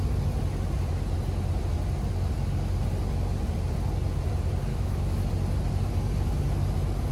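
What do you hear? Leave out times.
Cessna 182's piston engine and propeller droning steadily, heard from inside the cabin in flight.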